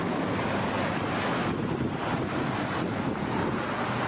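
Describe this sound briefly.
Wind buffeting the microphone outdoors.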